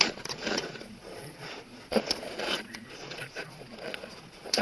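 A plastic Blu-ray case being handled, with fingers pressing on a disc in it: a few sharp plastic clicks, about four in all, among scraping and rubbing.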